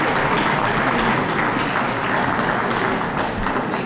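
Indoor crowd applauding, many hands clapping together, the applause slowly dying down toward the end.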